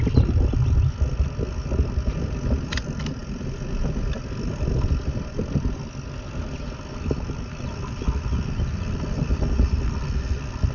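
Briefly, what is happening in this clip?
Mountain bike riding over a dirt trail: a continuous rumble of tyres and wind buffeting on the microphone, rising and falling, with light rattle and a couple of sharp clicks.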